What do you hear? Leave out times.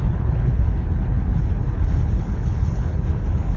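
Steady low road rumble of a car being driven, heard from inside the cabin: tyre and engine noise at constant speed.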